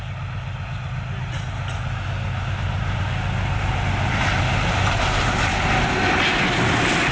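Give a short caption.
Diesel locomotive of an express passenger train approaching with a low engine drone that grows louder.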